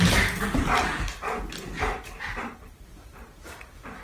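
Dogs playing on a hardwood floor: a dog's low play vocalisation right at the start, then scattered short clicks and scuffles that grow quieter.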